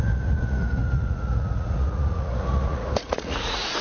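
Zip line trolley running down a steel cable: a thin whine that slowly falls in pitch as it slows, over heavy wind rumble on the microphone. A little over three seconds in come a few sharp clacks as it reaches the platform, and the rumble drops away, leaving a hiss.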